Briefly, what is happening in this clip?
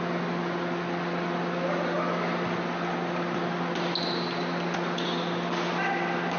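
Steady hum in an indoor futsal hall during play.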